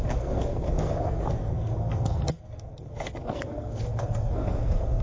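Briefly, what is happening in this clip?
Rumbling wind and movement noise on a body-worn camera's microphone, with many scattered sharp clicks and taps.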